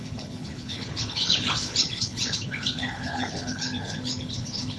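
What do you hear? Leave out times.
Birds chirping.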